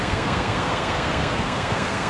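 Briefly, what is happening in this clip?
Whitewater rushing down a steep stone irrigation channel (levada) right beside the path, a loud steady rush.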